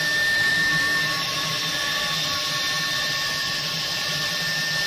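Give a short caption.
Two 3 kW water-cooled spindles of a double-head CNC wood router running at speed while routing carved patterns into MDF panels. The sound is a steady whine of several held tones over a hiss of cutting.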